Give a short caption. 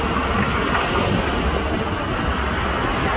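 Crawler bulldozer at work: its diesel engine runs steadily while the steel tracks clank and rattle, with a steady whine underneath.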